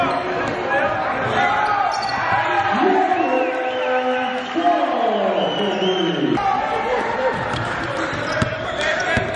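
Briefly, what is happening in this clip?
Basketball game sound in a gymnasium: a basketball bouncing on the hardwood court, short squeaks from sneakers, and the voices of players and spectators echoing in the hall.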